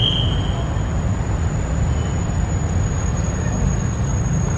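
Outdoor ambience: a constant thin, high-pitched insect drone over a steady low rumble, with a short high tone that fades out within the first second.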